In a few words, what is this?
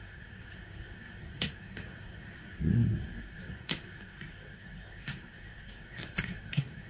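drone body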